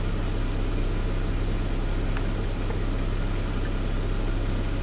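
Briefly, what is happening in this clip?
Steady low rumble and hum of outdoor background noise.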